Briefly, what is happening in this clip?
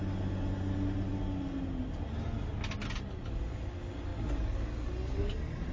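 Caterpillar 120K motor grader's diesel engine running under load, heard from inside the cab, its pitch rising and falling slowly as the revs change.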